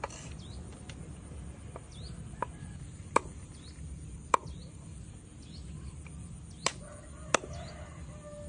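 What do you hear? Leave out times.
Meat cleaver chopping raw chicken feet on a wooden chopping board.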